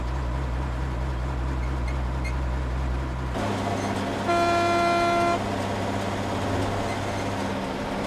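Truck engine running at a steady low drone inside the moving cab; a little over two and a half seconds in, the sound changes to a vehicle driving along a road. About a second later a vehicle horn sounds once for about a second.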